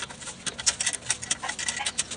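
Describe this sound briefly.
Light, scattered metallic clicks and scrapes of a spanner working on a bolt of a Suzuki DR650's oil cooler guard, sped up.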